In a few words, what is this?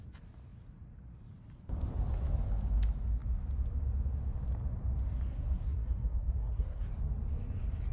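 paint marker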